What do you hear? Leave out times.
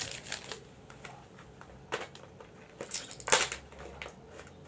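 CD packaging being handled and opened by hand.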